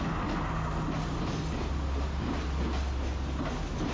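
A diesel passenger train pulling slowly into the station past the platform. A steady low engine drone runs throughout, with the wheels clicking over the rail joints as the carriages roll by.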